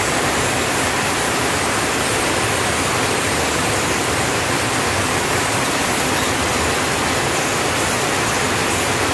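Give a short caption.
Steady rain falling on a tin roof, an even hiss that holds at one level throughout.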